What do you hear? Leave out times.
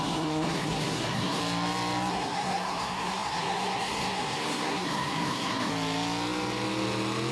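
Pulling tractor's engine running hard as it drags a weight-transfer sled, its pitch wavering up and down under the load.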